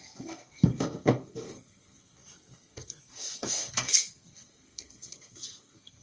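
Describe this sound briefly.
Cardboard phone boxes handled on a desk: scattered knocks as the boxes are set down and short scraping rustles of cardboard sliding.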